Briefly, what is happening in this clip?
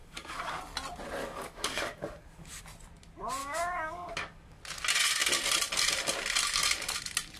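A cat eating dry kibble from a plastic bowl.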